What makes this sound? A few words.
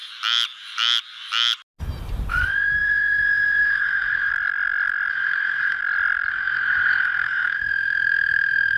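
frog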